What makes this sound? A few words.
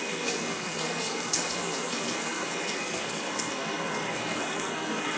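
cat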